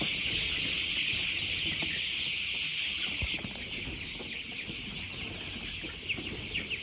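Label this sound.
chicks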